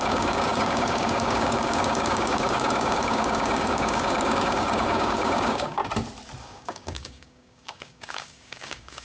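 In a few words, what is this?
sewing machine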